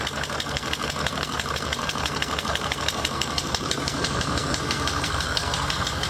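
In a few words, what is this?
diesel engine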